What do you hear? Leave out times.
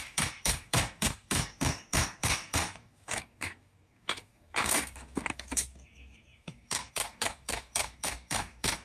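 Hammer striking a five-in-one tool wedged up under a siding board to shear the nails holding it.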